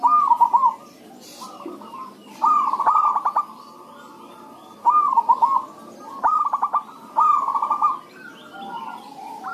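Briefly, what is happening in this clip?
Several zebra doves (perkutut) cooing and answering one another. Each call is a short phrase of rapid coo notes.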